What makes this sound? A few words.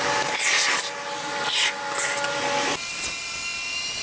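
spray foam can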